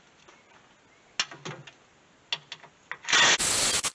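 Scattered clicks and knocks of hand tools on the truck's radiator support while 10 mm bolts are taken out, then a loud rushing burst of noise, under a second long, about three seconds in.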